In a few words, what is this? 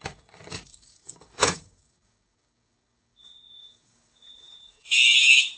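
fire alarm horn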